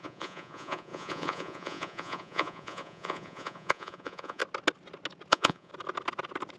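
Screwdriver clicking and scraping as small fasteners are worked out of a plastic gateway housing: irregular light ticks, with a few sharper clicks in the second half.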